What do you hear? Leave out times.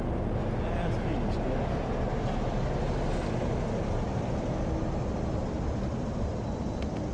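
Steady low rumble of wind buffeting the camera microphone on an open boat, with a faint droning hum under it and a few scattered clicks.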